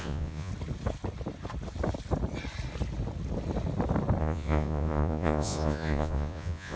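Strong wind buffeting the microphone on an open boat at sea: a loud, gusty low rumble throughout, with water washing around the hull beneath it.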